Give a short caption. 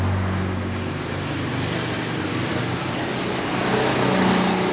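Road traffic going past: a steady wash of engine and tyre noise.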